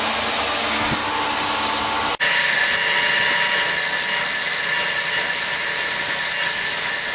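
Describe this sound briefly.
Wood lathe running steadily, with a turning gouge cutting the spinning blank of spalted, punky wood in a steady scraping hiss.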